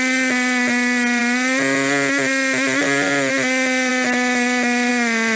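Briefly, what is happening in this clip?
Two-stroke chainsaw at full throttle, ripping lengthwise through a log in a homemade chainsaw mill.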